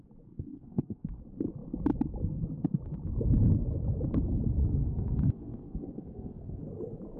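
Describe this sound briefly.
Muffled underwater rumble and gurgling of water moving around a GoPro in its waterproof housing while snorkelling, with scattered sharp clicks.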